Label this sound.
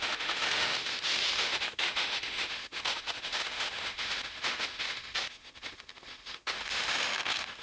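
plastic bag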